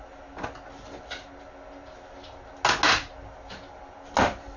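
Wooden cupboard doors under a washbasin being handled and shut: a few faint ticks, then a sharp double knock about three seconds in and another knock about a second and a half later, over a faint steady hum.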